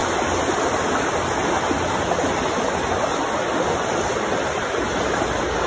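River water rushing over rapids and rocks, a steady, even rush.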